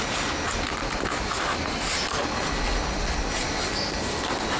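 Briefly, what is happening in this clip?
Hand-sewing a book's paper signatures with a curved needle and thread: the thread pulled through the folds, the paper rustling, and scattered small ticks and taps.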